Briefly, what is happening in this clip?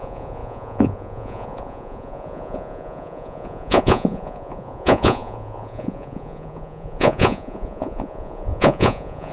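Pneumatic brad nailer driving nails into pine boards.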